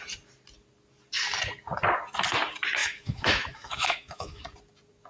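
Paper rustling and crinkling as the pages of a picture book are turned and the book is moved about in the hands, with a few light knocks, the sharpest about four seconds in. It stops near the end.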